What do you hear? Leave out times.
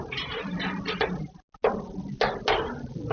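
Chalk writing on a blackboard: an irregular run of sharp taps and short scratches as the letters are written.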